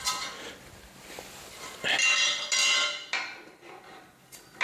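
Steel parts of a metal platform bed frame clanking and ringing as they are set into place: two loud metallic clanks about two and three seconds in, with lighter knocks near the start and near the end.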